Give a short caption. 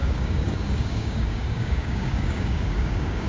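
Traffic on a city street: a steady run of passing vehicles.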